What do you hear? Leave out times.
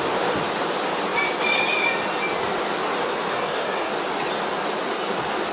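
Honeybees buzzing around an open hive box full of comb, over a steady high-pitched insect drone, with a few short chirps now and then.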